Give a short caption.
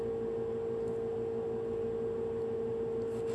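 Kitchen knife slicing tomatoes, its blade tapping now and then on the cutting board, over a steady hum.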